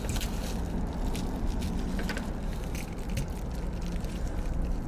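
Light clicks and rustling of hands working small wires into a screw terminal block on a circuit board, scattered irregularly over a steady low hum.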